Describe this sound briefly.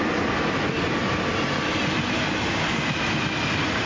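Flat wagons of a waste-container freight train rolling past, the wheels running steadily on the rails.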